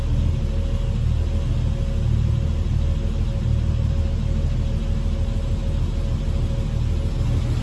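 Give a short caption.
1967 Triumph Vitesse 2-litre straight-six, freshly rebuilt and not yet tuned, idling steadily on its refurbished twin carburettors.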